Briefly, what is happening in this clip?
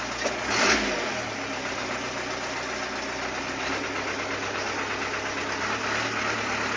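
Diesel engine of a Hino FB truck running steadily while driving, heard from inside the cab.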